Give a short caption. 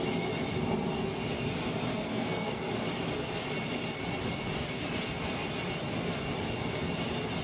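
F/A-18 Super Hornet jet engines (General Electric F414 turbofans) running steadily: a constant rush of jet noise with a high, even whine on top.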